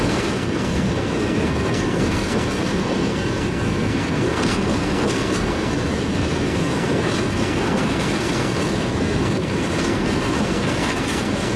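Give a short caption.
Empty ethanol tank cars of a freight train rolling past: a steady rumble of steel wheels on the rails with a clickety-clack of wheel sets over rail joints.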